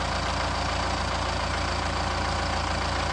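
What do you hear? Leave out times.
Compact diesel tractor engine idling steadily.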